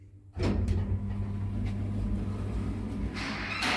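Automatic sliding cabin doors of an Ayssa passenger lift opening on arrival: the door motor starts suddenly about half a second in with a steady hum, and a louder rattle ending in a knock comes near the end as the doors finish opening.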